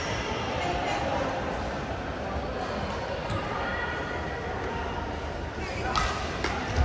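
Badminton play in a large hall: racket hits on the shuttlecock and players' footsteps on the court, over background voices from around the hall. Three sharp hits come close together about six seconds in.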